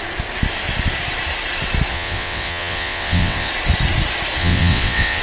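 Large-scale model train running along its track, with a faint thin whine from about four and a half seconds in, over a steady hiss of hall noise and irregular low thumps.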